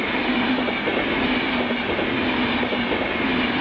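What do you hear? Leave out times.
ÖBB Railjet passenger train approaching and passing at speed on the near track.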